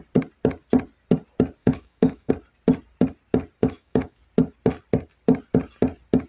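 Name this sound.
tapping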